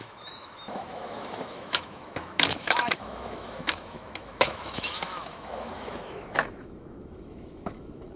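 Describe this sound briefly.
Skateboard wheels rolling on concrete, broken by many sharp cracks of the tail popping and the board landing as tricks are done over bumps and banks.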